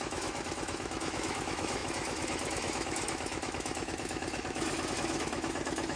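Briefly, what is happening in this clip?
Kubota riding cultivator's KNDR90 diesel engine running steadily, its belt pulley turning.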